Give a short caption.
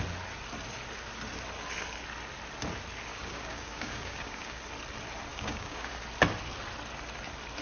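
Squash and greens sizzling in a stainless steel frying pan while being stirred with a slotted spatula, which knocks against the pan now and then with sharp clicks.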